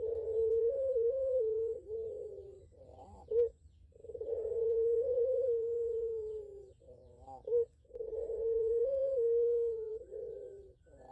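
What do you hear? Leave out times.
Ringneck dove (Barbary dove) of the long-voiced 'pelung' type cooing over and over.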